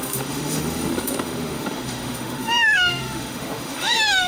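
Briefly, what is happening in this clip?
Siamese cat shut in a pet carrier meowing in distress.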